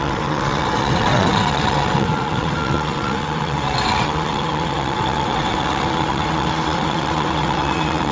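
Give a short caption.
Diesel engines of a BEML BD80 crawler bulldozer working and a tipper garbage truck dumping, running steadily.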